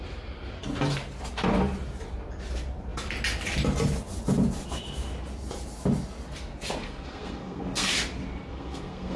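Irregular handling noises at a car's tailgate: knocks, clicks and rustles of parts being moved, with one sharp knock about a second in and a short hiss near the end.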